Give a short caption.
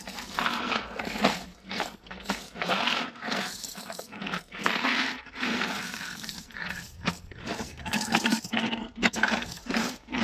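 Metal coins pouring and clattering out of a broken-open plastic piggy bank onto a heap of coins in a cardboard box, in irregular bursts as the bank is tipped.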